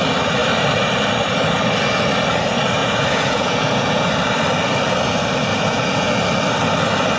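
Handheld MAPP gas torch lit with a click of its trigger igniter, then the flame's steady, even hiss at a constant level.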